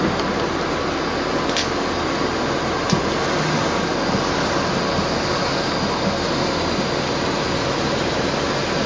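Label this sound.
car lift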